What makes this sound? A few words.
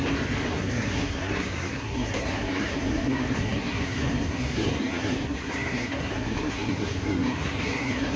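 train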